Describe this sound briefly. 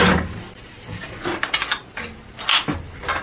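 Loose rusty metal parts of a dismantled balance clattering and clanking in a metal tray as it is handled and set down on the workbench.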